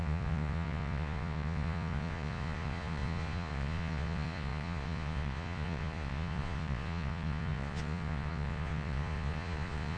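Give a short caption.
New Holland combine harvester cutting and threshing wheat: a steady low drone from its engine and threshing machinery.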